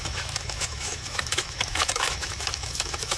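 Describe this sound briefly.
Irregular light taps and clicks, scattered unevenly with a few sharper knocks, over a faint steady background.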